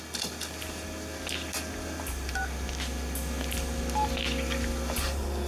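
Touch-tone telephone being dialed: two short keypad beeps over a steady low hum and scattered faint clicks.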